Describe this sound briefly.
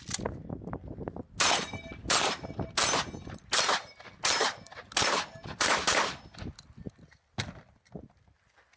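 Gunfire.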